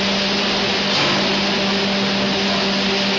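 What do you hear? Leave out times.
Flour packing machine line and its conveyors running.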